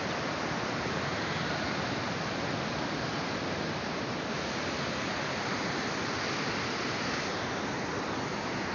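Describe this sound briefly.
Canal water rushing and churning white as it pours over a fall, a steady even rush with no breaks.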